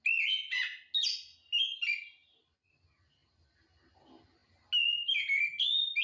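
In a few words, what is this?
thrush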